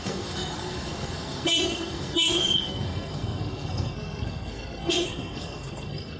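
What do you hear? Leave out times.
Toyota Vios car horn giving three short toots.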